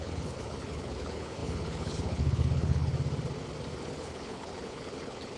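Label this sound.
engine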